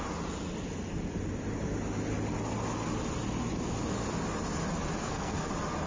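ER2 electric multiple unit train running past, a steady rumble of wheels on rails with a low hum and hiss, growing a little louder over the first couple of seconds.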